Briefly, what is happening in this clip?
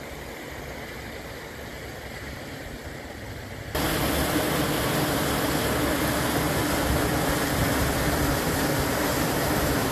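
Steaming hot-spring water rushing steadily through wooden troughs, a continuous even roar.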